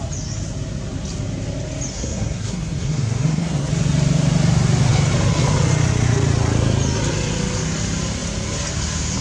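A motor vehicle passing: a low engine rumble that builds to its loudest around the middle and then fades away.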